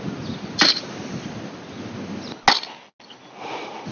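Pistol crossbow firing: the string's sharp snap as it looses a sand-weighted bolt trailing fishing line from a spinning reel. A second, louder and shorter snap follows about two seconds later.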